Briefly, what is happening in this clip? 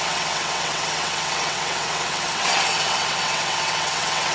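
Small gasoline engine of a homemade 12 V generator, coupled to a car alternator, being started for the first time.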